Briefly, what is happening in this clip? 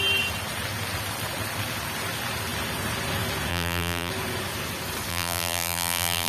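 Mutton pieces in masala sizzling as they fry in an aluminium kadai while a wooden spatula stirs them, with occasional sharp clicks of the spatula against the pan.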